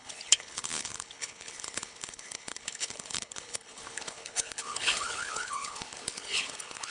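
Paintbrush working paint onto a cast-iron Hercus 9-inch lathe bed: a run of soft, scratchy clicks and ticks from the bristles, with a couple of sharper knocks, over a faint steady hum.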